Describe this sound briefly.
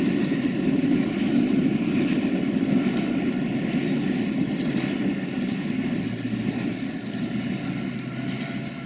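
Loaded freight wagons of a stone train rolling away over the rails and a steel truss bridge.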